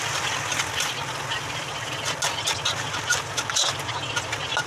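A metal spatula scraping and clacking against a wok while stir-frying minced pork and string beans, over a steady sizzle and a low hum.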